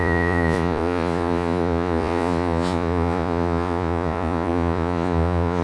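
Greater Anglia Class 755 bi-mode train standing with its diesel power pack running: a steady hum over a rumbling noise. A steady high tone stops about half a second in.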